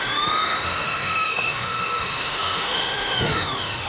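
Porter-Cable belt sander sanding a leather tool belt: the motor whine rises quickly as it spins up, holds steady, then falls in pitch from about three seconds in as the sander winds down.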